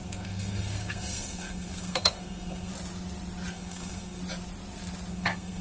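Potato cubes frying in oil in a metal kadai, a faint sizzle under a steady low hum, with a few light metal clinks of a spatula against the pan, the sharpest about two seconds in.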